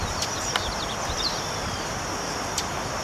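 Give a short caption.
Female lined seedeater (bigodinho) giving short, high call notes that slur downward, at irregular intervals, over a steady high insect drone. A low rumble comes and goes.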